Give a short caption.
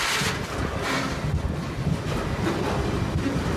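Tank wagons of a freight train rolling slowly past close by: wheels knocking over rail joints, with stretches of hissing, squealing wheel and rail noise.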